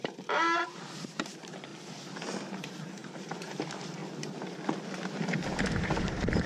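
Mountain bike ridden down a dirt forest trail: steady tyre noise with small clicks and rattles from the bike, and a low rumble that builds near the end. About half a second in there is a short, loud, honk-like squeal.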